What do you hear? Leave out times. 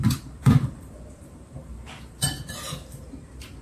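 Someone eating: a metal spoon knocking and scraping against a dish several times, with soft mouth sounds of eating in between.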